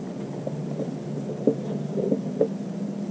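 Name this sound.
drain screw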